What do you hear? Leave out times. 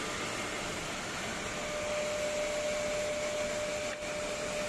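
Double-end, four-spindle CNC tenoning machine running, its spindles giving a steady whine while the cutters machine tenons on the ends of wooden pieces. The dense cutting noise comes and goes in long stretches.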